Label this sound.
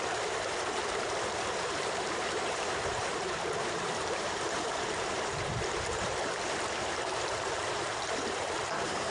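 stream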